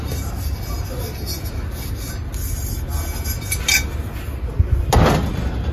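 A fluted brass stand being handled among brass vessels: a light metallic clink about four seconds in, then a louder knock about a second later as it is set down.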